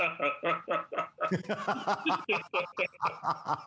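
People laughing: a long run of quick chuckles, about five a second.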